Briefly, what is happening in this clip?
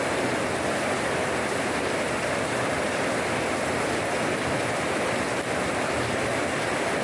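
Steady heavy rain falling on wet paving, a dense even hiss of splashing drops.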